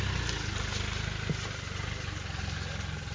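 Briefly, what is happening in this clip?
Land Rover 110 County's V8 engine working at low revs as the truck crawls over rock, its note rising and falling with the throttle.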